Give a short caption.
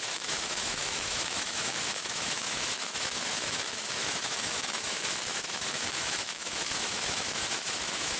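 Sparkler burning: a steady, mostly high-pitched fizzing hiss full of tiny rapid crackles.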